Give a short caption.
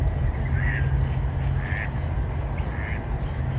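A duck quacking.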